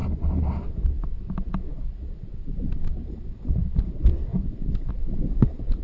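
Kayak paddle strokes in river water heard on a close-mounted camera: a heavy, continuous low rumble of water and wind on the microphone, with many scattered sharp clicks and small splashes as the blade dips and drips hit the housing.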